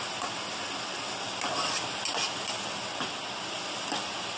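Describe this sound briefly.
Onion and spice masala with a little water in it sizzling in a non-stick frying pan, under a steady hiss.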